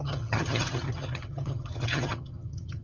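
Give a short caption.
Crunching and chewing of a blue Takis rolled tortilla chip.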